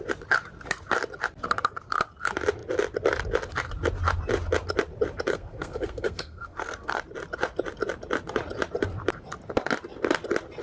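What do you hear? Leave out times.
Close-miked crunching and chewing of hard, brittle chunks, a fast run of sharp cracking bites.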